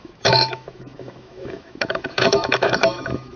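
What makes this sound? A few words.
air rifle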